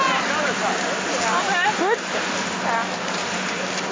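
Short bursts of talk, with a one-word question about two seconds in, over a steady rushing hiss.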